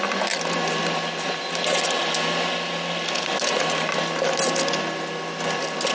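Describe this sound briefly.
Cardstock discs being handled on a cardboard sheet: soft paper rustling and scattered small taps and clicks as a disc is lifted off its pivot pin, turned and pressed back down, over a faint steady hum.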